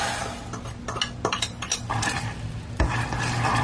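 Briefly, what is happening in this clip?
Sugar and water are scraped from a glass bowl into a hammered stainless steel saucepan on an induction hob, with several clinks and knocks.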